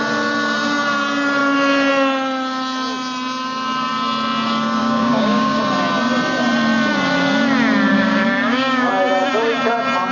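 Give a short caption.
Radio-controlled rigger racing boat with a Quickdraw 25 engine running flat out, a steady high-pitched engine note whose pitch wavers up and down again and again as the boat rounds the course.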